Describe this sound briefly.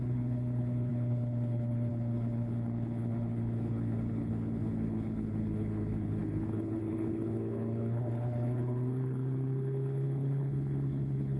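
Classic Mini race car's BMC A-series four-cylinder engine running hard at high revs, heard from inside the cabin. The engine note holds steady for long stretches.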